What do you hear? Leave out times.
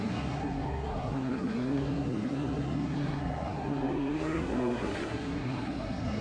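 Pit bike's single-cylinder four-stroke engine heard from onboard at racing speed, revving up in repeated climbs and dropping back between them, with quick breaks in the pitch as gears change. Wind rush runs under it.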